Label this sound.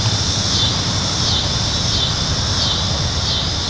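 insects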